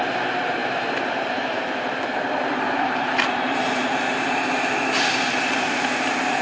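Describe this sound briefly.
A Metra bilevel commuter train running at the platform, with a steady drone and hum as it gets ready to leave and pulls out.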